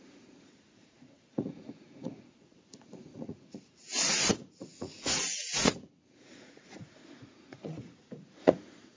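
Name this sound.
compressed air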